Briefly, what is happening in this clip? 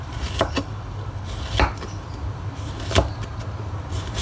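Kitchen knife slicing a peeled cucumber on a wooden cutting board, each stroke ending in a sharp knock of the blade on the wood.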